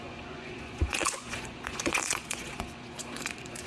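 Clear beaded slime being stretched and squeezed by hand, making clusters of sharp crackles and pops, about a second in and again around two seconds in.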